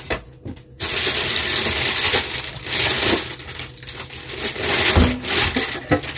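Frozen food packages being shifted around in a freezer: plastic bags crinkling and hard frozen packets knocking and clicking together, starting about half a second in.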